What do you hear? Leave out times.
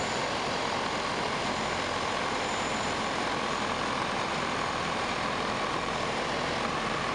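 Piper PA-28 Cherokee's piston engine and propeller running steadily in flight, heard from inside the cockpit as an even, unbroken drone.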